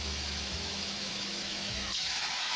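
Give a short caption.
Mustard oil sizzling in a kadai with dried red chillies and chopped garlic frying in it.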